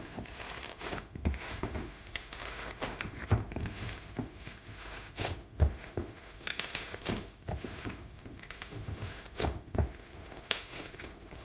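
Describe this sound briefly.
Slime being kneaded and stretched by hand with floam beads and sprinkles mixed in: a dense, irregular run of crackling, popping and squishing, with a few louder sharp pops.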